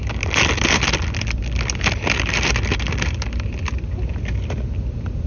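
Clear plastic zip-top bag crinkling as hands pull it open, in irregular crackles that stop about three and a half seconds in. A steady low car-cabin road rumble runs underneath.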